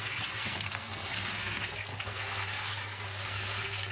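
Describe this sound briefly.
Concrete mixer running, its motor giving a steady low hum while gravel and wet concrete tumble and rattle in the turning drum.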